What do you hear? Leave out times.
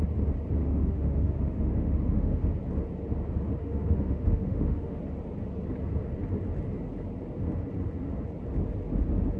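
Car cabin noise while driving.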